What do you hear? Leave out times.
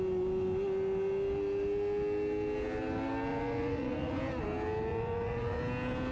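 Supersport motorcycle engine heard from the rider's seat at track speed, with wind rush.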